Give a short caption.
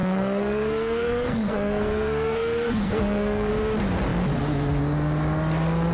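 Triumph Daytona 675's inline-three engine, fitted with a Yoshimura slip-on exhaust, accelerating hard.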